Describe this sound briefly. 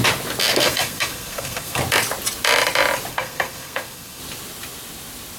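Metal clicks, taps and short scrapes as the tool post and threading tool bit of a metal lathe are shifted and set by hand to bring the bit on center.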